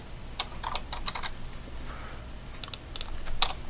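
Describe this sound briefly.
Computer keyboard being typed on in a few short runs of keystrokes, with pauses between.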